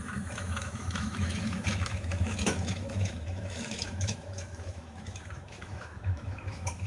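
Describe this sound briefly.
Battery-powered toy train on plastic track: a steady whirr of its small motor and gears, with occasional clicks as it goes round the loop.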